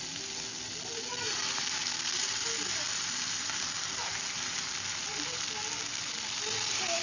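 Haddock fillets sizzling in hot olive oil in a frying pan on high heat, a steady hiss that grows louder about one and a half seconds in as more fish goes into the pan.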